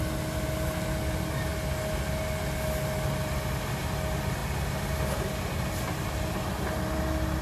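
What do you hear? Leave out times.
Cat hydraulic excavator's diesel engine running with a steady hydraulic whine, the engine note deepening and swelling in spells as it digs and swings loads of dirt and rock into a dump truck bed. A few knocks mark material landing.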